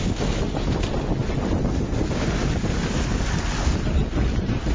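Heavy wind rush buffeting the microphone of a camera mounted on the outside of a moving Toyota Fortuner, over a steady low rumble from the vehicle on a muddy track. The high hiss thins about four seconds in.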